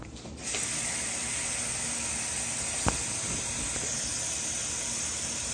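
Kitchen tap turned on about half a second in, water running steadily into a plastic bowl of potatoes in the sink to wash them, then shut off at the end.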